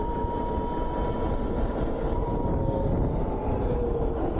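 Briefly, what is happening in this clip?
Go-kart engine running at speed.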